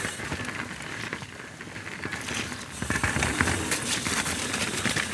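Mountain bike rolling down a muddy, snowy trail: tyres crackling through slush and mud, with many small clicks and rattles from the bike, quieter for a moment and busier from about three seconds in.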